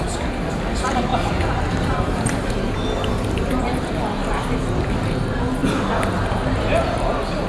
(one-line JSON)
{"title": "Aarau, Kronengasse, Evening, Schweiz - Kronengasse", "date": "2016-06-28 19:50:00", "description": "After Kirchplatz back in the streets the walk continues through the Kronengasse, where again some people in restaurants chat", "latitude": "47.39", "longitude": "8.04", "altitude": "386", "timezone": "Europe/Zurich"}